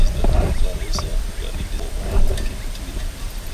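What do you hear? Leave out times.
Steel exhaust pipe, clamps and hand tools handled on asphalt: scattered metal clinks and scrapes.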